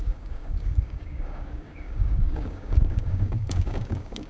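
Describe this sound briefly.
Mountain bike riding over narrow wooden north-shore planks: rumble from the tyres and the bike's frame, with knocks and rattles as it rolls over the boards.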